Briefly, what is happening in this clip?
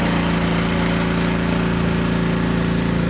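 An engine running steadily at an even pace.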